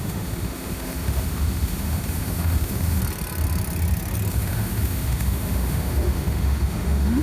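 Wind buffeting the microphone in gusts, a low rumble that swells and falls, over faint outdoor bustle of people walking and cycling past.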